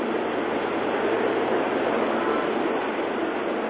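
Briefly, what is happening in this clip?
Steady rushing noise of a busy railway station platform, with faint voices of people nearby.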